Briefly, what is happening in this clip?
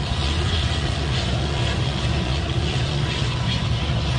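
Pair of Union Pacific diesel locomotives passing: a steady engine drone with wheel and rail noise.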